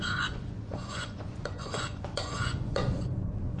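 A metal spoon scraping and clinking against a plate as someone eats: about five short scrapes, with a sharper click near the end.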